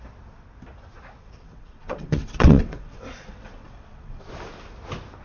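A couple of quick knocks followed by one loud, heavy thump about two seconds in, then a few lighter scuffing and handling noises.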